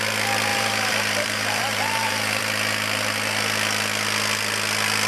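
Farmtrac 60 tractor's diesel engine running hard under load at a steady pitch, dragging three harrows with its front wheels lifted.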